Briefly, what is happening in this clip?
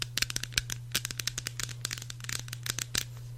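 Pestle grinding and scraping inside a white stone mortar.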